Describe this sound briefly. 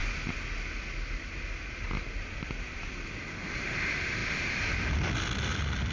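Steady drone of a skydiving jump plane's engine and propeller heard inside the cabin with the jump door open, mixed with the rush of wind.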